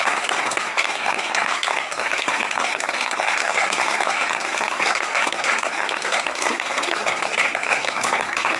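A room of guests applauding: dense, steady hand-clapping that begins to thin out near the end.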